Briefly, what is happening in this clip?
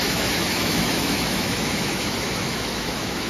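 O gauge model passenger train rolling on three-rail tubular track.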